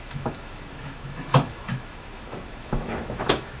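Scattered clicks and knocks of a handheld camera being carried and moved about while walking through a small room, the loudest about one and a half seconds in, over faint room tone.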